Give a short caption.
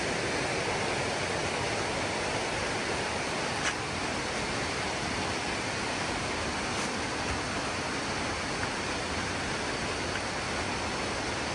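Steady rushing water: a continuous, unchanging hiss of falling or flowing water.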